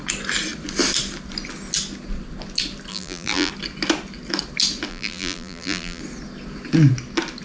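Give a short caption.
Close-up chewing of spicy chicken feet: many sharp, wet clicks and smacks of lips, teeth and gristle.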